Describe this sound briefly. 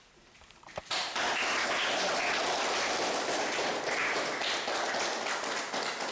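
A group of people applauding: a few scattered claps.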